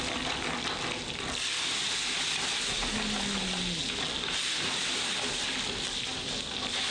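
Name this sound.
sizzling food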